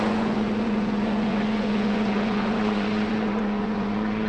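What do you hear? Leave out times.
Sikorsky S-76 helicopter lifting off and climbing away, with steady rotor and twin-turbine engine noise.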